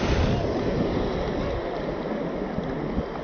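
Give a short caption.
Ocean surf on the beach.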